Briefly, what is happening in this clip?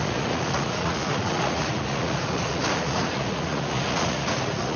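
Thal Express passenger train running steadily, heard from inside a carriage at the window: a continuous loud, low rumble of wheels on track and rattling coaches.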